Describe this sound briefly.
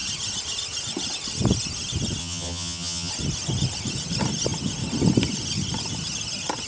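Spinning reel being cranked steadily to retrieve a 90 g feeder, a continuous high whir of the rotor winding line, with several low thumps of handling.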